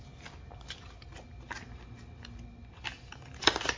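Paper banknotes rustling faintly as they are handled and folded, then a short burst of crinkling about three and a half seconds in as the bills are slid into a clear plastic cash envelope.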